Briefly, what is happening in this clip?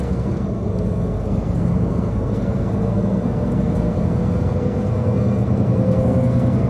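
City bus engine idling with a steady low hum.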